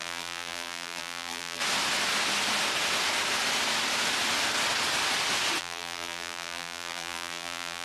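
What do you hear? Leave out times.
Steady rushing hiss of rain and of car tyres driving through deep floodwater on a flooded street, with a faint hum of passing traffic underneath.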